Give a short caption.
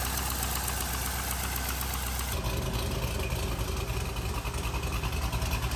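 C5 Corvette's LS V8 with an aftermarket camshaft, idling steadily, with an exhaust leak from an exhaust gasket that is shot.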